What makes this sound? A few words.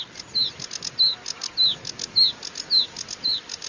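sedge warbler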